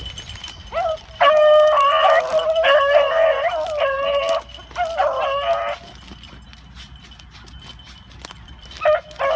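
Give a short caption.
Beagles baying on a rabbit's trail: a short rising yelp.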